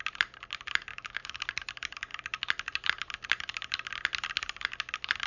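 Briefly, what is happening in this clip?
Keychron Q1 aluminium gasket-mounted mechanical keyboard with lubed Dogikon switches being typed on while held off the desk.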